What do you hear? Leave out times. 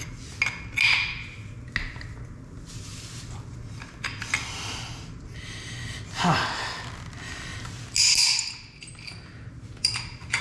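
Adjustable wrenches clinking and scraping against a brass shower valve body as its threaded copper press-fitting adapters are tightened: a string of sharp metallic clicks, some ringing briefly, over a steady low hum.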